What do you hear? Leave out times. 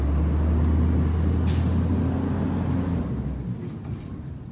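LNG-powered Labrie Automizer automated side-loader garbage truck running.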